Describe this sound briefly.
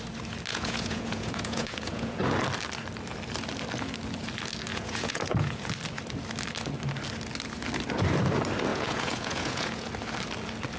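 Gym chalk being crumbled and crushed by hand: a dense run of small dry crackles and crunches as pieces are snapped and pinched between the fingers.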